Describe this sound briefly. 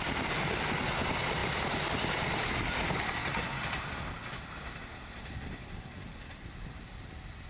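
Diesel-electric locomotive-hauled passenger train passing close by: the locomotive's engine hum as it approaches.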